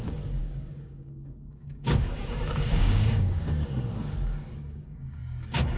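Carbureted Corvette V8 running unevenly, heard from inside the cabin. It sags about a second in, then surges up sharply twice, about one and a half and five seconds in. The owner takes the stumbling for the engine not picking up fuel.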